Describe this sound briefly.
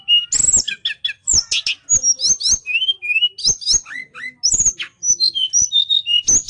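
Male tledekan gunung (sulingan gunung) singing loud and clear without let-up: a rapid, varied stream of high chirps, quick trills and sweeping whistled notes, broken only by brief pauses.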